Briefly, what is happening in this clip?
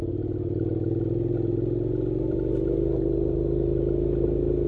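Honda NC700's 670 cc parallel-twin engine running at low, steady revs as the motorcycle rides a rough dirt track, with frequent knocks and rattles over the bumps.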